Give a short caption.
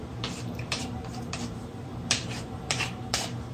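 Wooden spatulas stirring and tossing cooked pasta in a non-stick frying pan.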